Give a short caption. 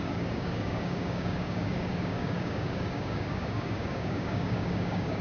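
Steady cabin noise inside a Boeing 787 Dreamliner airliner climbing after takeoff: an even rush of airflow over the engine drone of its Rolls-Royce Trent 1000 engines, with a constant low hum and no change in level.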